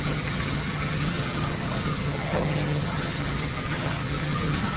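Ford pickup's engine running at idle, a steady low drone that grows louder a little over half a second in as the truck creeps forward.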